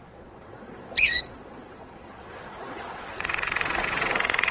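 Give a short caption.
Nature ambience.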